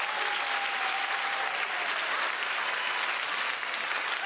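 Audience applauding steadily, a dense clapping texture with a few faint held tones over it.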